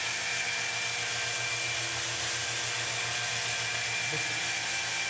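FLEX water-fed polisher with a diamond pad running steadily against a vertical stone surface, grinding it flat: an even motor whine with one thin high tone, over the hiss of the pad on the wet stone.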